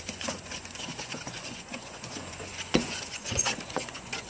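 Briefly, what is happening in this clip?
Small dogs scampering and playing on a wooden deck: light clicks and scuffs of paws on the boards.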